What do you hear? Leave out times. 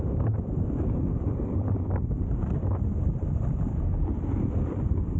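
Wind rushing over the camera microphone while skiing downhill, with the skis scraping on packed snow now and then.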